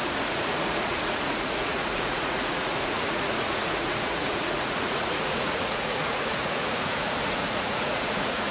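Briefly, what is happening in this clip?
White water rushing steadily down a rocky weir: a constant, even hiss with no breaks.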